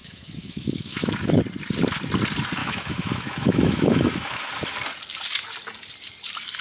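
Water trickling and splashing from a 5-gallon plastic bucket as it is handled, with a thin stream running out of the bulkhead fitting in its bottom.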